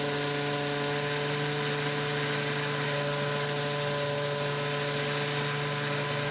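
A 200-watt stick blender running steadily with an even motor hum as it blends raw soap batter just after fragrance oil was added, checking whether the scent makes the batter accelerate toward trace. It is switched off at the very end.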